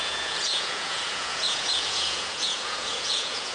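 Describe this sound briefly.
Small birds chirping in quick, repeated short calls, over a low engine hum from a car moving slowly at low speed.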